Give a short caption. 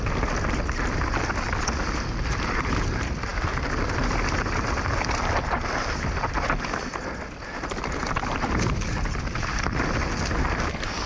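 A mountain bike riding down a dirt trail: wind rushes over the microphone over steady tyre noise, with frequent knocks and rattles from the bike.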